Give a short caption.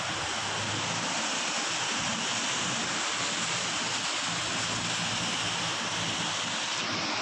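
Steady road traffic: cars driving past, a hiss of tyres on the road over a low engine hum.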